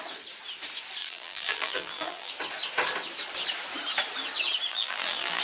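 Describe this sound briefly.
Chickens.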